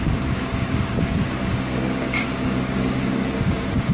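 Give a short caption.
Steady electric fan hum, with soft low knocks and rustles from a thin wire being handled.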